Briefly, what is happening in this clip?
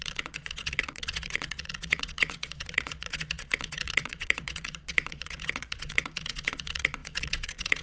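Fast typing on a KBD8X MKII aluminium keyboard with lubed Drop Holy Panda tactile switches and GMK Coral keycaps, in a case with no sound dampening.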